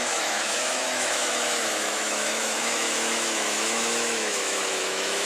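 Turbocharged diesel engine of a John Deere light pro stock pulling tractor running flat out under the load of a pulling sled. Its pitch rises and falls repeatedly over a dense, loud rush of turbo and exhaust noise.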